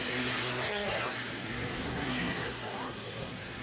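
A steady engine drone holding one pitch, with a brief voice heard twice over it.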